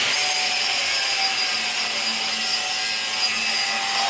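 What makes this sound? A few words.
angle grinder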